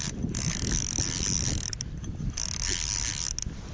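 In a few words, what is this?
fishing reel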